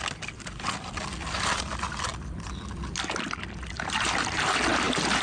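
A mud-covered plastic toy being scrubbed by hand in a basin of water: irregular sloshing and splashing that gets busier and louder from about four seconds in.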